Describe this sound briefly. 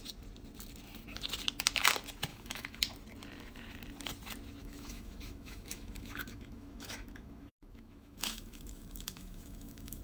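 Crinkly plastic candy wrappers being torn open and rustled by gloved hands, in a series of short bursts broken by abrupt cuts.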